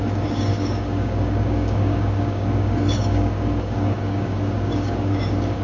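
A ceramic plate clinking lightly a few times against a cooking pot, over a low steady hum. Each clink is brief and light.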